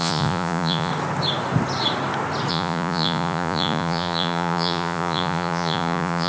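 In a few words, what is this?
bird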